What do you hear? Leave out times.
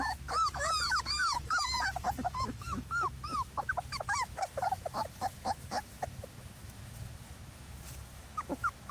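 Three-week-old Labrador Retriever puppies whimpering and squeaking.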